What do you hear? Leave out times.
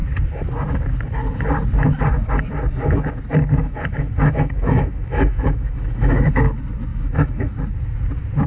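Wind buffeting the microphone over the steady drone of a boat moving fast on the water.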